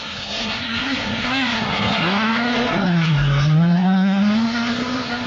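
Rally car engine at high revs sliding past on a snow stage. The pitch wavers, drops deeply about halfway through as the throttle comes off, then climbs steadily as the car accelerates away, over a rushing hiss of tyres throwing snow.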